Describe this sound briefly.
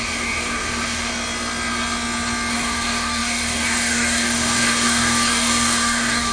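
Heat pump outdoor unit running through a defrost cycle, with a steady mechanical hum.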